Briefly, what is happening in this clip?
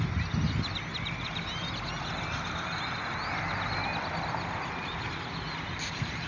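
Dense, continuous chattering and chirping of a huge flock of blackbirds, with a low steady rumble underneath.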